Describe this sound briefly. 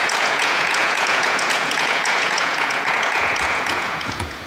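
Spectators applauding a point.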